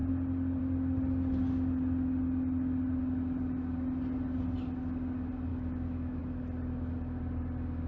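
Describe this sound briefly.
Bus engine and gearbox heard from inside the passenger saloon while the bus drives: the engine note climbs and drops back at several gear changes.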